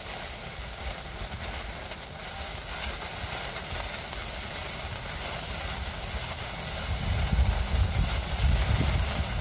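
Sparkler burning with a steady fizzing hiss and fine crackle of throwing sparks. An uneven low rumble comes in about three quarters of the way through and becomes the loudest sound.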